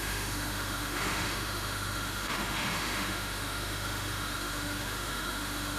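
BMW M52B25TU 2.5-litre straight-six idling steadily, with two brief noises about a half and two seconds in.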